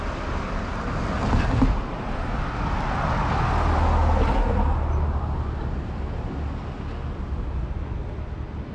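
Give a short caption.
Road traffic: a steady low rumble.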